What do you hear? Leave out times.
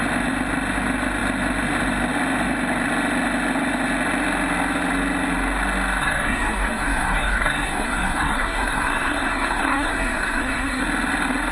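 Backwater Inc longtail mud motor running steadily under load, its propeller churning water behind the boat.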